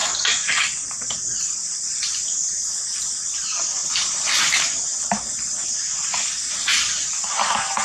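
Steady high-pitched chirring of insects in the undergrowth, with scattered brief rustles and taps from macaques moving over the bark of a fallen trunk; the loudest tap comes near the end.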